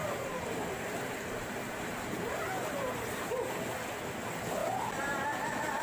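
Water splashing and churning in an inflatable pool as people move about in it, with a hose spraying into the water. Voices call out now and then, with a longer call near the end.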